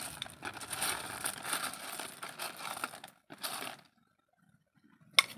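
Plastic bag crinkling and rustling as seashells are handled in it, then a single sharp clink near the end.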